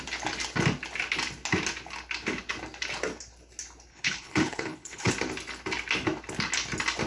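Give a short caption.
Dog eating kibble from a slow feeder bowl: a fast, irregular clatter of food and teeth against the bowl, with licking and snuffling, broken by a few short pauses.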